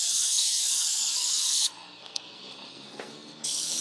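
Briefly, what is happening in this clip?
Paint spray gun hissing as roof paint is sprayed onto tiles.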